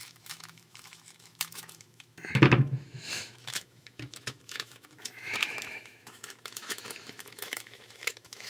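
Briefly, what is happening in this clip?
Booster-pack wrappers crinkling and tearing open, with trading cards handled in between: a run of sharp crackles and rips, with a few louder bursts.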